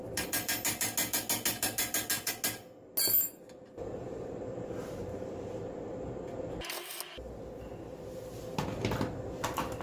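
A hand ratchet clicking rapidly, about six clicks a second for roughly two and a half seconds, followed by a short metallic clink. A few faint knocks of tools on metal come near the end.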